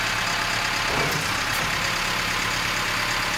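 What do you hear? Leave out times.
Caterpillar 924F wheel loader's diesel engine running steadily, rising in revs a few times as the boom and bucket are raised and lowered.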